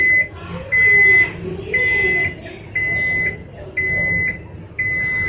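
Haier automatic washing machine's end-of-cycle beeper: six high beeps, about half a second each, one a second, signalling that the spin-only cycle has finished.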